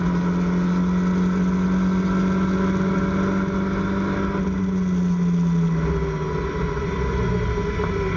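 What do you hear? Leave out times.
Locost race car's engine heard from inside its open cockpit at racing speed, the note climbing steadily under acceleration.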